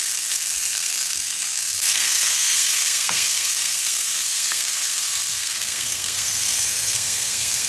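Pork chorizo sizzling in oil in a nonstick frying pan while it is broken up and stirred with a wooden spatula. The sizzle grows louder a little under two seconds in, with one sharp click about three seconds in.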